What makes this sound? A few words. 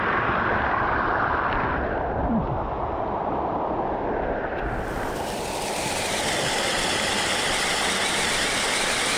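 stream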